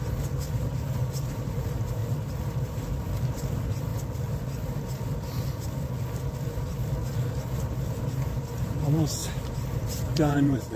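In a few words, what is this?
bicycle riding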